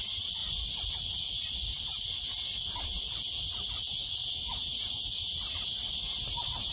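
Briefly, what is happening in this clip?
A steady, high-pitched insect chorus of the cricket kind, unbroken throughout.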